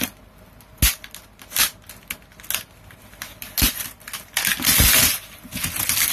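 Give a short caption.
Clear plastic shrink wrap being torn and pulled off a cardboard box. A few sharp snaps come first.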